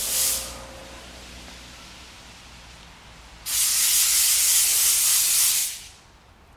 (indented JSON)
{
  "title": "Poznan Jana III Sobieskiego residential estate - man washing a car with power washer",
  "date": "2017-10-12 12:26:00",
  "description": "Man washing a car with a power washer. Swishes of the pressurized water reverberate of the walls of the 12 floor buildings nearby. (sony d50)",
  "latitude": "52.46",
  "longitude": "16.91",
  "altitude": "100",
  "timezone": "Europe/Warsaw"
}